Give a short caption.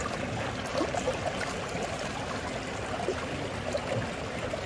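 Stream water trickling steadily, with one sharp click late on.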